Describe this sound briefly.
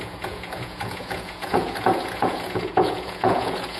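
Metal balloon whisk beating egg and sugar in a glass bowl.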